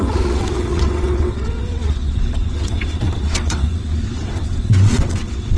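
A dog's long whining cry, sliding down in pitch at the start and then held, rising slightly before it fades about two seconds in. A steady low rumble runs under it, with a few dull thumps about five seconds in.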